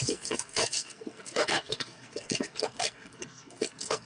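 Foil wrapper of a Topps Finest baseball card pack crinkling and tearing as it is ripped open by hand: a quick, irregular run of crackles and rustles.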